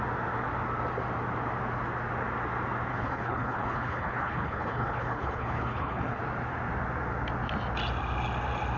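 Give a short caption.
GE diesel locomotives of an approaching freight train, heard at a distance as a steady low engine drone under an even rumble.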